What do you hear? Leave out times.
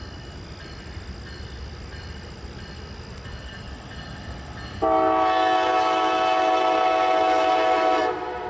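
Amtrak Illini locomotive's air horn, several notes sounded together, blowing three blasts as the train approaches.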